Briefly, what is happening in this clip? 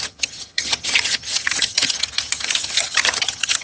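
Wrapper of a Gofrik chocolate wafer bar being torn and peeled open by hand.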